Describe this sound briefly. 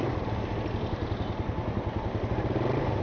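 Motorcycle engine running as the bike rides slowly along the road, its sound swelling briefly a few times.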